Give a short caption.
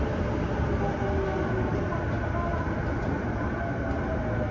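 JR East E233 series 2000 electric train, heard from inside the car, running along a station platform: steady wheel and rail rumble, with the inverter and traction motor whine falling slowly in pitch as the train brakes into the station.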